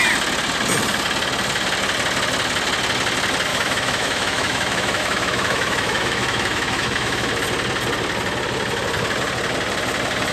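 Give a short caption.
A diesel engine idles steadily with an even knocking beat.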